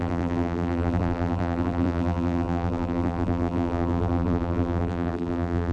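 A boat's engine running steadily underway: a continuous low rumble with a faint steady hum.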